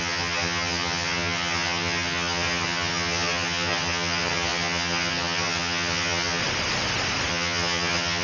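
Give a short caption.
Waterfall pouring over rock ledges: a steady, unbroken rush of falling water.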